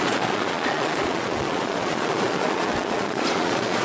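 Creek water rushing, a steady wash of noise, with a few faint ticks.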